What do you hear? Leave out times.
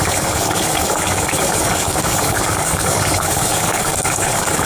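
Pot of braised pork belly and quail eggs simmering: a steady bubbling of the thick cooking liquid with small pops.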